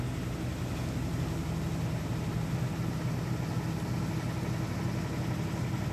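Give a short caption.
A steady low hum of a motor running at an even pace.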